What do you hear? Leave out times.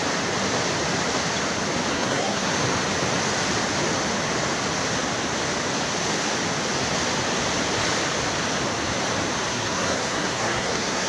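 Muddy floodwater rushing fast down a concrete-walled channel, a loud, steady rush of water.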